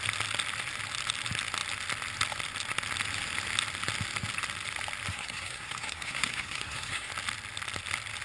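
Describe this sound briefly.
Steady hiss and fine crackle of sliding fast through fresh powder snow, with wind rushing over a helmet-mounted camera.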